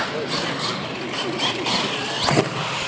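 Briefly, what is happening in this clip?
Radio-controlled monster truck driving hard on a concrete floor: its motor whining up and down in pitch, with repeated sharp knocks from the truck landing and bouncing, against people talking in a large echoing hall.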